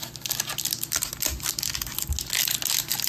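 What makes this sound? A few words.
card pack wrapper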